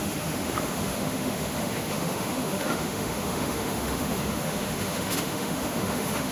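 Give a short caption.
Steady rush of a flowing river.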